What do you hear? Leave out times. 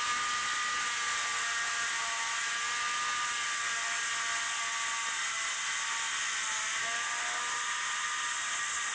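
Small electric angle grinder clamped in a vise, running with a buffing wheel: a loud, steady high-pitched whine. Its pitch dips briefly several times as a small metal part is pressed against the wheel and loads the motor.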